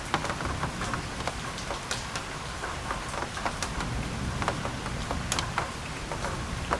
rain and thunder at night
(Sony PCM D50)